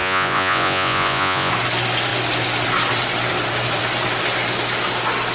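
Water and air gushing from the return pipe into a purge bucket as a pump flushes the geothermal ground loop to drive the air out, over the steady hum of the pump.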